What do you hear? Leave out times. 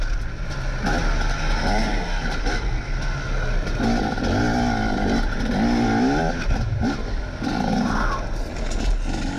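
Enduro motorcycle engine revving up and easing off again and again as it is ridden hard through a cross-country test. The pitch rises and falls in repeated sweeps.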